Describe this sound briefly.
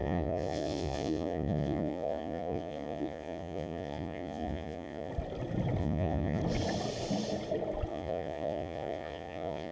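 Scuba diver breathing through a regulator underwater.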